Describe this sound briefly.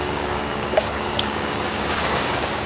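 A small propeller plane's engine drones steadily over a wind-like rush.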